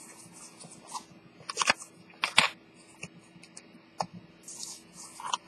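Handling noise from a steel-bracelet wristwatch and its cushioned presentation box: scattered small clicks and brief rustles as the watch and cushion are set in the box and adjusted by hand.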